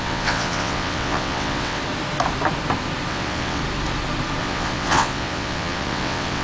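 Small hard clicks and clacks of computer parts being handled: one about half a second in, three quick ones a little after two seconds, and the loudest, a double click, about five seconds in. Under them runs a steady fan hum.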